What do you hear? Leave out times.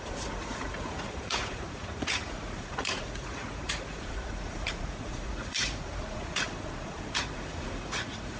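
A garden hoe chopping into soil.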